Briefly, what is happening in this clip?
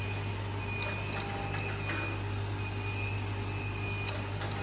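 Automatic cable-tie binding machine running: the vibratory bowl feeder that delivers the nylon ties keeps up a steady low electric hum. Over it come a thin high tone that comes and goes and scattered sharp clicks of the feed and tying mechanism.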